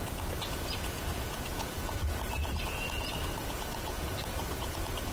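Beaver gnawing on wood in the water: a rapid run of faint crunching clicks, several a second, thickest through the middle.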